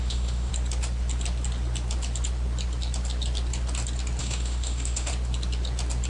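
Typing on a computer keyboard: quick, irregular key clicks, several a second, over a steady low hum.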